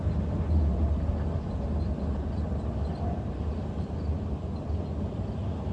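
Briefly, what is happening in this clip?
Steady low rumble of a Ford F-450 pickup's engine running as the truck drives slowly at a distance.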